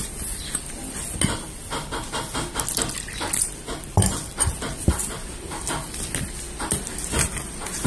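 Steel spoon stirring flour and water into a wet dough in a stainless steel bowl: soft scraping and squelching, with irregular sharp clinks of spoon against the metal, the loudest about three and a half seconds in.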